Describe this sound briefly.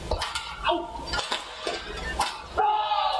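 Badminton rally.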